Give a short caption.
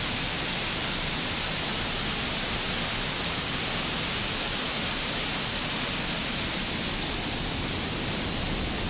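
Floodwater of a swollen, muddy brook pouring over a weir: a loud, steady rush of water.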